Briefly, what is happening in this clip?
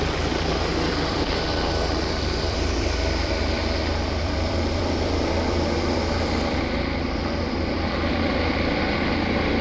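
Air ambulance helicopter taking off and climbing away overhead, its rotor and engines making a loud, steady noise.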